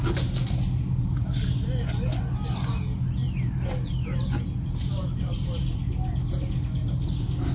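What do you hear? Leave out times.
Plastic jug being handled while a tomato plant is set into it: scattered light crinkles, knocks and rustles over a steady low hum.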